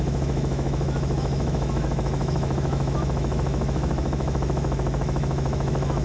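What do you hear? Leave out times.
Helicopter in flight: steady rotor and engine noise with a strong low hum and a fast, even chopping that doesn't let up.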